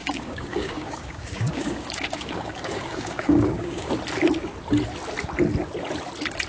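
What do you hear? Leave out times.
Water splashing and dripping around a kayak, with many irregular light knocks and splashes.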